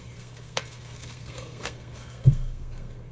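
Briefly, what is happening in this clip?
1984 Topps cardboard hockey cards being handled and sorted: soft rustling and sliding with a couple of sharp clicks.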